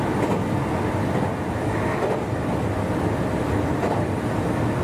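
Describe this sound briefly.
Meitetsu 1200-series electric train running at speed, heard from inside the front car. There is a steady rumble of wheels on the rails, an occasional click as the wheels cross rail joints, and a faint steady whine.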